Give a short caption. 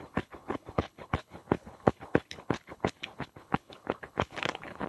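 Close-miked chewing of food with the mouth open.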